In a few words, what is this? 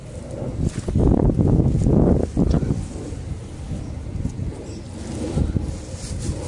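wind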